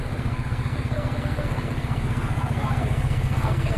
Liaoning St., Taipei City - In the Street
walking In the Street, Traffic Sound, Motorcycle Sound, Pedestrians on the road, Birds singing, Binaural recordings, Zoom H4n+ Soundman OKM II